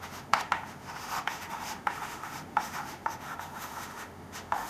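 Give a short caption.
Chalk writing on a chalkboard: a string of irregular short taps and scratches as the chalk strokes across the board.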